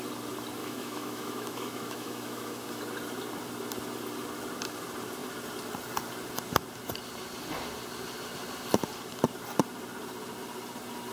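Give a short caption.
Steady hum and water movement of a nano reef aquarium's circulation pump and filtration.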